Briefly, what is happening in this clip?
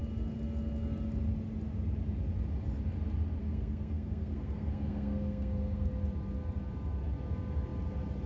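Jet airliner cabin noise heard from a window seat: a steady low rumble of engines and airflow with a constant engine hum on top, as the plane climbs out after takeoff.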